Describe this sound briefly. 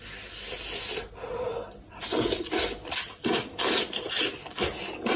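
Close-up eating sounds of a man gnawing goat's head meat off the bone: wet lip smacks, sucking and chewing, with many sharp irregular clicks and a couple of longer sucking stretches.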